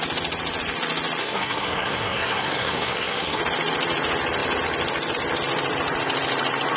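Small helicopter flying low and slow, its main rotor chopping in a rapid, steady beat over the engine's drone. There is one sharp click about three and a half seconds in.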